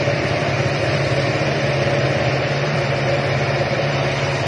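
Kobelco crawler excavator's diesel engine running with a steady hum while the machine works.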